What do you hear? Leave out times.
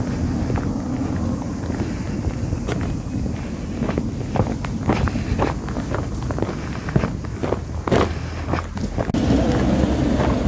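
Footsteps on the gravel ballast of a narrow-gauge railway track: a few people walking, their steps making irregular short crunches.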